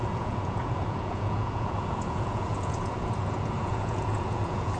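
Breaded crappie fillets frying in hot peanut oil: a steady sizzle with light crackles around the middle as another fillet is lowered in, over a steady hum.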